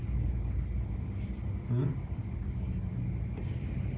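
A steady low background rumble, with a man's short questioning "hmm?" about two seconds in.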